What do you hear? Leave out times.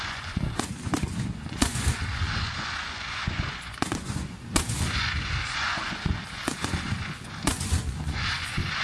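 Fireworks display: a rapid, irregular run of bangs and booms from bursting aerial shells.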